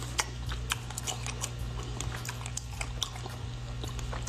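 A man chewing a mouthful of food close to the microphone, with irregular clicks and smacks of the mouth over a steady low hum.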